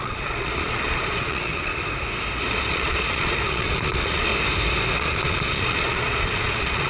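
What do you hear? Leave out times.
Rushing wind over the microphone of a camera on a speed-wing pilot in fast gliding flight, with a few sharp clicks now and then.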